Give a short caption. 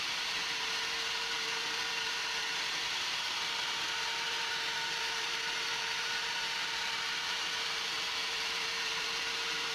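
Benchtop CNC mill's spindle running while a thin end mill cuts a wooden CO2 dragster blank: a steady whine over an even hiss.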